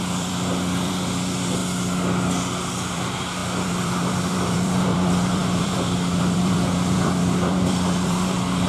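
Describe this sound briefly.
LNER A4 steam locomotive pulling away with its train.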